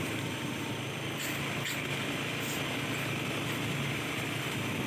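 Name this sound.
motorcycle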